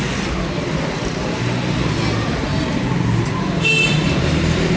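A low, steady rumble like distant motor traffic, growing slightly louder, with a short bird call about four seconds in.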